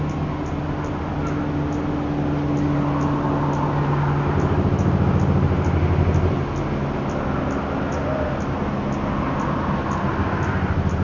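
Male Anna's hummingbird giving short, high chip notes, about two a second, over a steady low mechanical hum that swells around the middle.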